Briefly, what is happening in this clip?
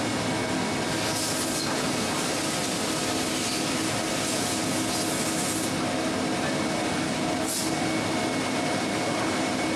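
Steady hum of running machine-shop machinery: several steady tones over a noisy drone.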